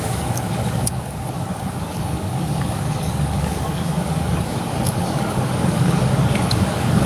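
Road traffic: a steady low rumble of passing vehicles, growing louder toward the end as one comes closer.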